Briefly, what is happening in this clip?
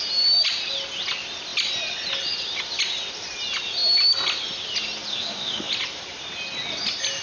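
Many songbirds singing and calling at once: a dense chorus of overlapping chirps and short whistles.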